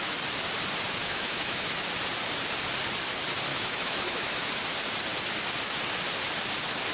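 Steady, even static hiss from the recording, brighter in the treble, with no other sound standing out.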